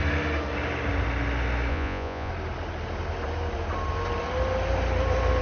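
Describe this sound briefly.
Kubota SSV75 skid steer's four-cylinder diesel engine running under load as it pushes snow with a front snow pusher, growing louder as it approaches.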